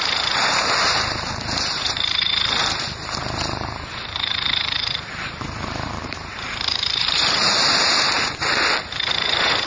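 Domestic cat purring close to the microphone, the purr swelling and fading every second or two. There is a single sharp click about six seconds in.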